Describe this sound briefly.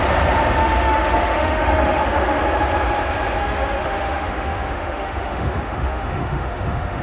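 Airbus Beluga XL's two Rolls-Royce Trent 700 turbofans running at low thrust as it taxis, a steady jet whine over a low rumble, the whine slowly falling in pitch and the sound easing off a little.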